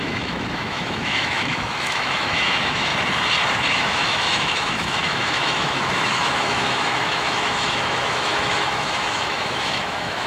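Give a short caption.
Jet aircraft engines running steadily, a broad rushing noise with faint steady whining tones, from an Airbus A340-300's CFM56 turbofans during pushback behind a tow tractor.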